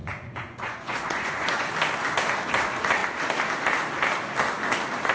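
Audience applauding: many hands clapping at once, a dense, steady patter of claps.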